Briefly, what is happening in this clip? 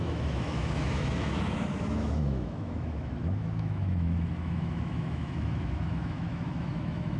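Classic cars driving slowly past one after another, their engines running with a steady low hum.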